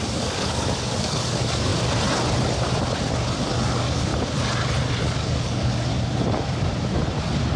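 Freight train's boxcars rolling past: a steady rumble of steel wheels on rail, with occasional clacks as the wheels cross rail joints.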